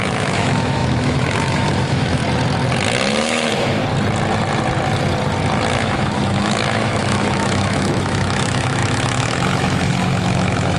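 Demolition derby car engines running steadily, with one engine revving up and back down about two and a half seconds in.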